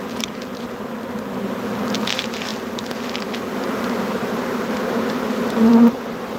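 Honeybee swarm buzzing around a swarm box: a steady hum of many wings, with one bee passing close and buzzing louder for a moment about six seconds in. The queen is not in the box, and the bees are flying back out to search for her.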